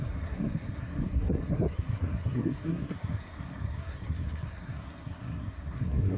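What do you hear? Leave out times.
Wind buffeting the microphone in uneven gusts, with handling rumble.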